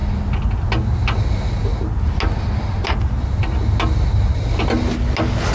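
Sharp, irregular metallic ticks, roughly one a second, over a low steady hum, from hand work at the dozer's engine-oil drain valve above the drain pan.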